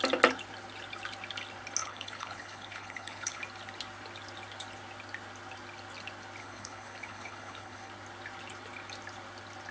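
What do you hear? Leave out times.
Peat and water poured from a glass jar into an aquarium.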